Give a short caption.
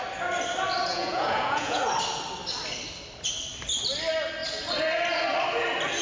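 A basketball being dribbled and bouncing on a hardwood gym floor amid players' and spectators' shouting and chatter, echoing in a large hall. Late on, a short high whistle sounds.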